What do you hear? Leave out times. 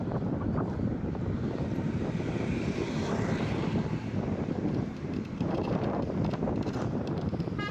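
Wind buffeting the microphone of a moving rider, a steady rushing noise, with street traffic and passers-by's voices underneath.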